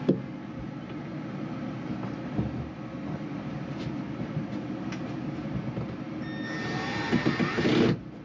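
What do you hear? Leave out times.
Milwaukee cordless drill driving a screw into the wooden bunk frame.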